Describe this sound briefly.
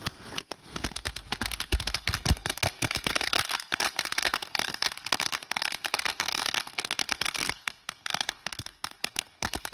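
Phantom Fireworks Cosmic Velocity ground fountain spraying sparks.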